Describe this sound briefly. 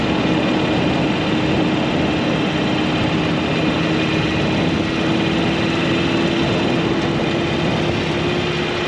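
Motorcycle engine running steadily at cruising speed.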